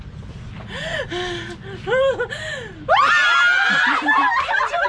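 Excited voices gasping and laughing, then a loud, high-pitched scream about three seconds in that holds for over a second before breaking into more shrieks and laughter.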